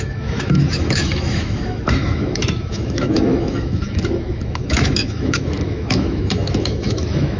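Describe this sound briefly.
Metal parts clicking and clinking as a compressor cylinder is handled and fitted into place by hand, with scattered sharp clicks.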